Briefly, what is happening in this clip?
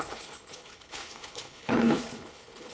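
Kittens playing and wrestling in a wicker basket: their claws scratch and rustle the woven wicker, and their paws scrabble on the wooden floor. Short knocks and bumps come throughout.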